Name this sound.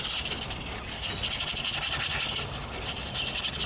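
paintbrush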